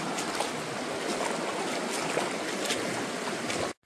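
A shallow mountain creek running over rocks: a steady rush of water with small splashes. It cuts off abruptly just before the end.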